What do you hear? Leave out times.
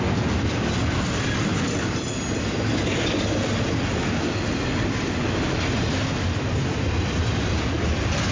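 Double-stack intermodal container cars of a freight train rolling steadily over a level crossing.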